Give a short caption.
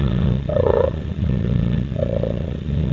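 Mother cat purring while nursing her newborn kittens.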